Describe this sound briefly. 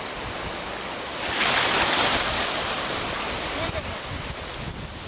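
Ocean surf: two waves break and wash past.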